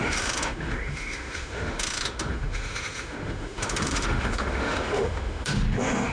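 Hand ratchet clicking in short runs every second or two as it backs out one of the rear wheel bearing's mounting bolts on a Jaguar X-Type, worked on a long extension through the hub flange.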